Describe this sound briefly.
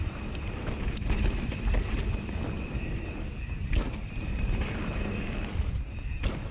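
Mountain bike ridden fast down a dirt trail: tyres rolling on dirt, wind rushing over the microphone, and knocks and rattles over bumps.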